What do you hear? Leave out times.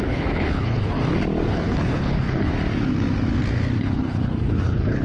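Motocross bike engine, heard up close from the bike itself, revving up and falling back again and again as it is ridden hard round a dirt track, the pitch climbing through each gear and dropping at each shift or roll-off.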